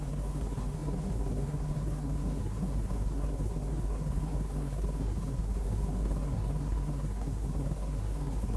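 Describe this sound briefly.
Steady low electrical hum with a faint, steady high tone over hiss, unchanging throughout; the noise floor of a silent film's transfer.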